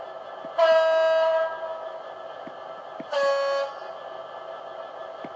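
Horn from the sound file of a Hornby OO gauge Class 59 diesel model, played through the model's speaker: a higher note lasting almost a second, then a shorter, lower note about two and a half seconds later, over a steady background hum.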